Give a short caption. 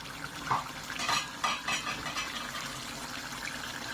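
Fish curry simmering in an aluminium pot on a gas hob.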